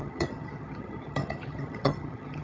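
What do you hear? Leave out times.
Metal spoon and fork clinking against a plate while eating: several short, sharp clinks at irregular intervals.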